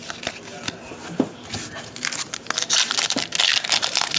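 Shiny foil wrapper of a 2012 Topps Series 2 baseball card pack crinkling and tearing as it is opened, loud and dense from about halfway in. Before that, light clicks of cards being handled.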